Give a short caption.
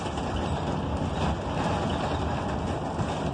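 Cabin noise of a 2008 NABI Metro 45C city bus under way: its Cummins Westport ISL G natural-gas engine and Allison B400R automatic transmission running, with road noise.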